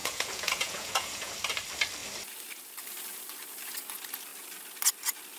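Chopped onion, garlic and chillies sizzling in hot oil in an aluminium kadai, stirred with a metal spatula that clicks and scrapes against the pan. The clicks come thick in the first two seconds or so, with two more sharp ones near the end.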